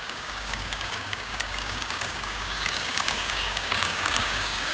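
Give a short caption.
HO scale model trains running on the track: a steady rushing of wheels rolling on the rails, with fine rapid clicking.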